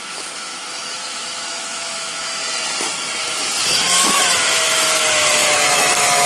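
A 1996 Arctic Cat Puma snowmobile's two-stroke engine approaching, growing steadily louder, its pitch wavering up and down as it comes.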